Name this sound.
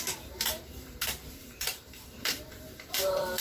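clicks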